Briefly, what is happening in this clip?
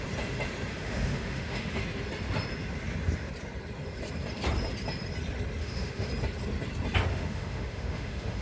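A train passing close by at speed, with a steady rumble of wheels on rail and clickety-clack over the rail joints.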